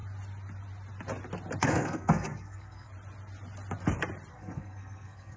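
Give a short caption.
Hard plastic clacks and knocks of Milwaukee Packout modular tool cases being handled: the stacked cases and the cart's top tray are knocked, latched and lifted apart in a string of separate sharp impacts.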